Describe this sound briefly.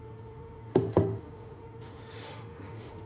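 Hands handling a white cardboard watch box on a table: cardboard rubbing and sliding as the sleeve and lid come off.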